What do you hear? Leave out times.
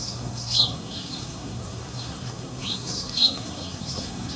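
Small birds chirping now and then in the background over a steady outdoor hiss.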